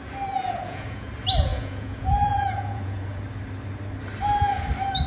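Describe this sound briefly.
Young macaque monkeys screaming.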